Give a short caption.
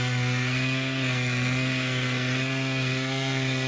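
Aprilia RS4 50's 50 cc two-stroke single-cylinder engine revved hard and held at high revs for a burnout, the rear wheel spinning in snow.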